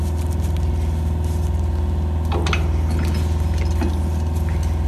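A shop power tool's electric motor running steadily, a low even hum, with a few light taps of metal being handled about two and a half seconds in.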